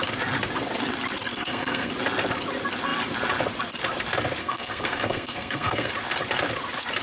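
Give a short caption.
Light, irregular metallic clicks and clinks of a socket and ratchet working the ARP flywheel bolts into an ACT lightweight flywheel, some clicks with a brief high ring.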